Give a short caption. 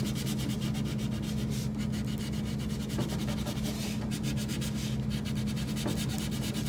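Green wax crayon colouring back and forth on paper.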